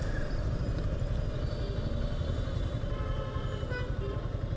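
Motorcycle running at steady road speed, the engine and road rumble mixed with wind on the rider's microphone. Faint steady tones come in near the end.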